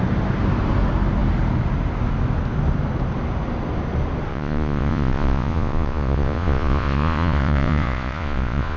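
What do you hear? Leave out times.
Road traffic noise.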